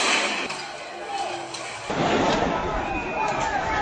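Voices shouting over a phone-recorded street scene, with a loud, sharp bang right at the start.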